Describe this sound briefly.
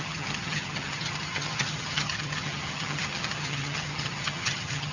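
HO scale model freight train rolling along the track: a steady low rumble of the cars, with many quick, irregular clicks as the metal wheels pass over rail joints.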